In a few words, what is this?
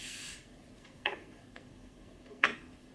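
hand plane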